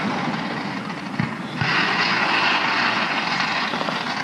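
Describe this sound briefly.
Fireworks display heard from a distance: a few dull thumps of shells.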